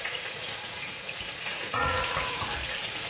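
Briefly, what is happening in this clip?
Chicken pieces sizzling in hot oil in a large nonstick frying pan, a wooden spoon stirring and scraping them against the pan.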